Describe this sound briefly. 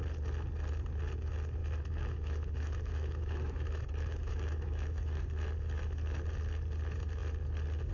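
Moving vehicle on a wet road in the rain: a steady, loud low rumble of wind and road noise with the engine running, unchanging throughout.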